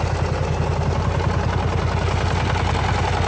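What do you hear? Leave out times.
Power tiller's single-cylinder diesel engine running with a fast, even chugging.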